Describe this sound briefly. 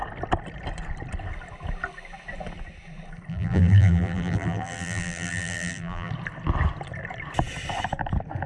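A diver breathing through a scuba regulator underwater: short hissing inhalations alternating with bubbling exhalations, about three breath cycles.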